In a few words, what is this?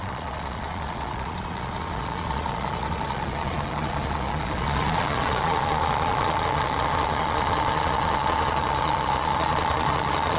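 truck engine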